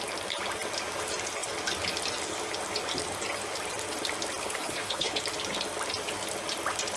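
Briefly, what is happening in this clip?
Whole marinated chicken deep-frying in a kadai of hot oil: a steady sizzle dotted with many small crackles and pops.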